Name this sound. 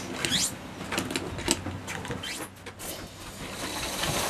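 shower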